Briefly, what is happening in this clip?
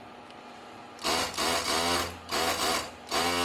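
Soldavac VP-1800 desoldering gun's built-in vacuum pump running in short trigger-pulled bursts for suction.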